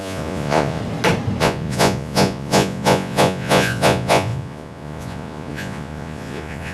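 Steel trowel tapping and patting wet cement mortar around a utility box set in a concrete block wall: a quick, even series of sharp taps, about two to three a second, that stops about four and a half seconds in.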